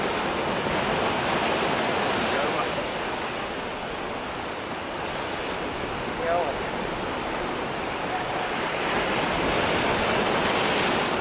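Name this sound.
ocean waves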